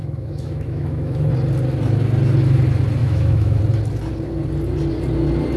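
A motor vehicle engine running nearby: a low, steady rumble that grows louder about a second in and stays on.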